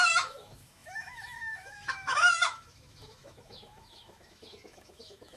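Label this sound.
chicken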